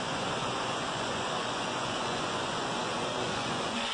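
A steady, even hiss with no distinct tone or rhythm, turning a little brighter near the end.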